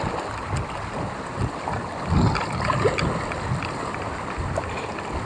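Wind buffeting the microphone in uneven gusts, the strongest about two seconds in, over choppy sea water lapping.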